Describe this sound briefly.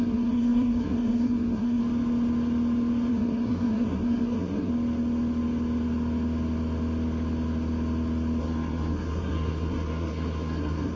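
Single-engine light aircraft's piston engine and propeller droning steadily in flight, heard from inside the cockpit cabin: a constant-pitch hum that does not change.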